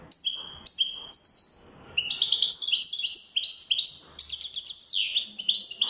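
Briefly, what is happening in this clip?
European goldfinch singing: fast, high twittering phrases.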